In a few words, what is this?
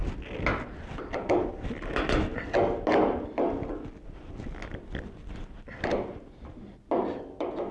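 cam-lock fastener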